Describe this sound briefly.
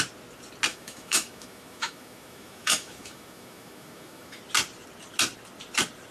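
Glossy trading cards being flipped through one by one, each card clicking against the stack as it is moved: about nine short, faint clicks at uneven spacing.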